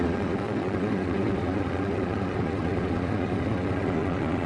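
Single-cylinder diesel engine of a popopo riverboat running steadily with the boat under way, a continuous loud hum.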